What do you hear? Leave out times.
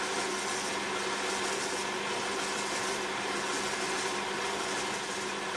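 Potter's wheel running with a steady motor hum, while wet hands rub and press against the spinning clay wall of a tall vase.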